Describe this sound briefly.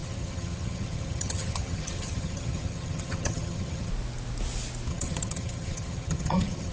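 Keystrokes on a computer keyboard, irregular and scattered, with a few harder strokes, over a steady low hum.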